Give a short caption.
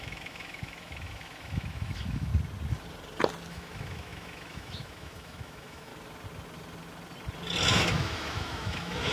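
Citroën DS3's three-cylinder petrol engine running, heard from behind the car.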